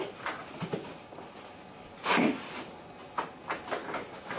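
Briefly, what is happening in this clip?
Drop-and-lock laminate planks being taken apart and laid back in place by hand: wooden knocks and scraping as boards are handled and slid over a dimpled plastic underlayment, in irregular bursts.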